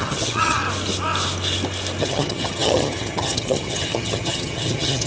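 Repeated scraping strokes of a knife working over a slaughtered pig's skin to strip off the hair, with a few sharp clicks. A bird calls several times in the first second and a half.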